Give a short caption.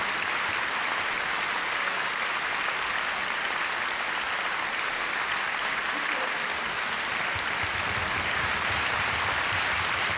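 A large concert-hall audience applauding steadily.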